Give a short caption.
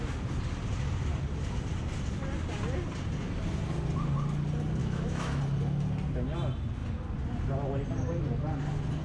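Street ambience: steady traffic noise under a heavy low rumble.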